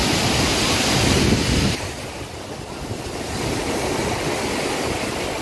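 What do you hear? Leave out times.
Sea surf breaking and washing up a sandy beach, a steady rushing wash of waves, with wind buffeting the microphone.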